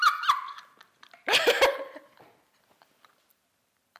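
Two women laughing hard: high-pitched squealing laughter in the first half second, another burst of laughter about one and a half seconds in, then only faint breaths and clicks as they try to stifle it.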